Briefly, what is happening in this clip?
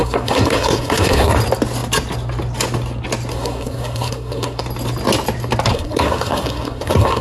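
Hard plastic parts of a Big Mouth Billy Bass singing fish being handled and pried apart: irregular clicks, taps and knocks as the motor and gearbox unit is worked off the plastic plaque.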